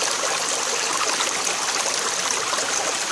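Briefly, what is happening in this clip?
Shallow rocky creek running over stones and small cascades: a steady rush and splash of water.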